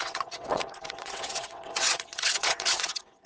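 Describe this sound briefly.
Irregular light metallic clinks and clatter from handling steel parts and tools on a steel frame, coming in several short clusters with quiet gaps between.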